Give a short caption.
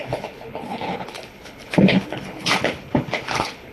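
Fingernails picking and scratching at a smartwatch's cardboard box to break it open.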